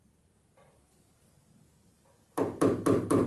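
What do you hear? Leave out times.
Hammer driving a cable staple into a wooden ceiling beam to hold electrical wire.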